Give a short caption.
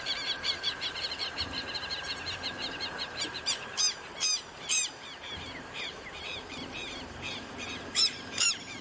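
Outdoor ambience of many birds calling in a dense, continuous chorus of rapid repeated high calls, over a steady high tone.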